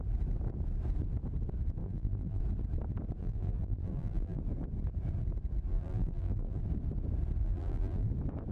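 Wind buffeting the microphone on an open boat deck, over a steady low rumble.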